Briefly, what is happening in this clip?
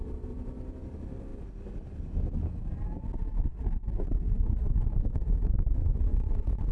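A car at speed with heavy wind buffeting on the microphone over the engine.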